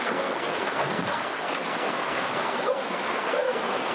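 Rushing water of a small rocky stream spilling in cascades over boulders, a steady hiss.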